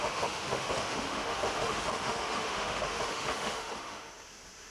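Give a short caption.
A passenger train's coaches rushing past at speed, wheels clattering over the rail joints.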